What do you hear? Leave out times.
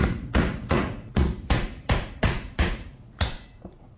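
Kitchen cleaver knocking on a big lobster claw on a cutting board to crack the shell.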